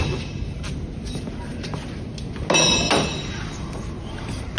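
A metal tool clanking against metal, once, about three seconds in, with a short ringing after it; a small click follows near the end.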